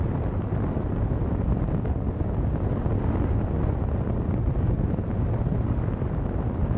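A car driving steadily along a gravel road, heard from a bonnet-mounted camera: a steady low rumble of tyres and running gear, with wind buffeting the microphone.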